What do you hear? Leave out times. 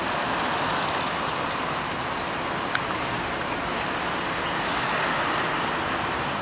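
Steady noise of road traffic, with a few faint clicks.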